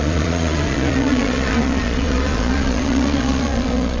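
Mitsubishi Canter light truck's diesel engine running hard and held at high revs under heavy load, its pitch wavering a little. The truck is bogged in deep mud and the wheels are spinning.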